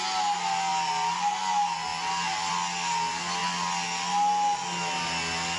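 Electric angle grinder with a wire cup brush scouring rust off a cast-iron cauldron lid: a steady motor whine whose pitch wavers slightly as the brush is pressed and moved, over a harsh scratching hiss.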